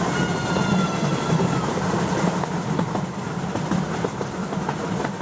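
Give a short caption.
Miniature steam railway's passenger carriages running steadily over the track, a continuous rumble with frequent small clicks from the wheels and rail joints.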